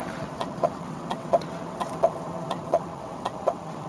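Radar detector sounding a K-band alert as a train of short beeping ticks, about four a second, set off by a weak signal from a K-band speed camera.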